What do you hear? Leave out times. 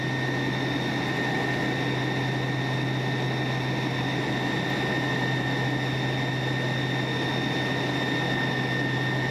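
Cabin noise aboard a Tupolev Tu-134B-3 in flight, from its twin rear-mounted Soloviev D-30 turbofans: a steady low drone and rushing air noise, with a constant high whine over it.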